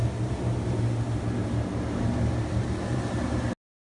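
Fishing boat's engine running at speed, a steady low drone mixed with the rush of the wake. It cuts off abruptly near the end.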